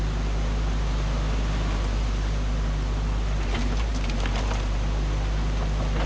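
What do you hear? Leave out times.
Excavator diesel engine running steadily under the cab, with water rushing through the breached beaver dam.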